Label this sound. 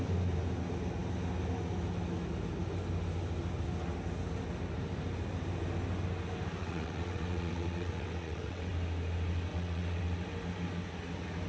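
truck engine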